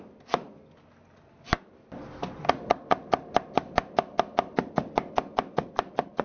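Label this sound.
knife chopping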